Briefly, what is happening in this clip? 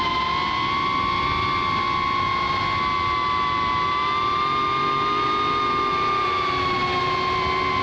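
Cinewhoop FPV drone's brushless motors and ducted propellers whining steadily.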